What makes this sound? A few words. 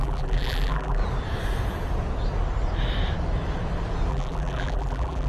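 bird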